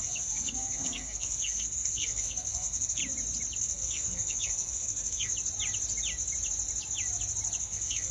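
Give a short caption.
Night insect chorus: a steady high-pitched cricket trill.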